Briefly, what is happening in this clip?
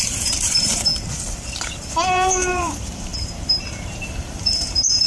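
Goats at pasture, mostly quiet apart from faint rustles and clicks.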